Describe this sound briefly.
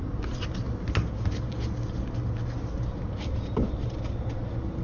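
Trading cards being handled and set down in stacks on a table: a few soft clicks and taps.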